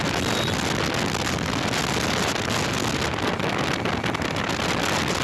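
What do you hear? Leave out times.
Loud, steady wind rush on the microphone of a Hero Glamour motorcycle ridden flat out at about 100 km/h, with the bike's engine running under it.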